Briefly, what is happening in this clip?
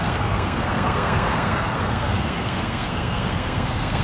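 RC Sbach 3D model airplane making fast passes.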